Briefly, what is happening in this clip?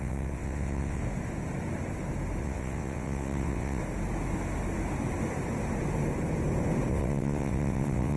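Boat moving along a river.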